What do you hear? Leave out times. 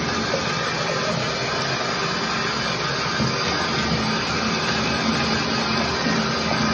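Water running steadily from a bathtub faucet into the tub, rinsing soap off the trombone parts.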